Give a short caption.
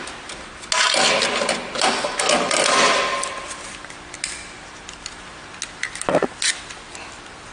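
Metal clicks, knocks and clatter from a stainless-steel lockbox drawer being opened and shut and a key being worked in its lock, over close clothing and hand rustle on a body-worn mic.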